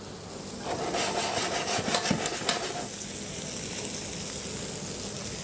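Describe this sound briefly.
Vegetables sizzling in a stainless-steel frying pan while being stir-fried, tossed and stirred with a spoon, with metal scraping on the pan and a few sharp clanks.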